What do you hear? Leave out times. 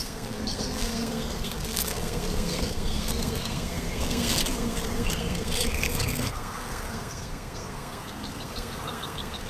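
Bumblebees buzzing steadily among flowering herbs, with small birds chirping.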